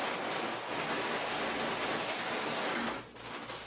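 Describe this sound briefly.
Inflated latex 260 twisting balloons rubbing against each other and against the hands as a balloon bouquet is handled and adjusted.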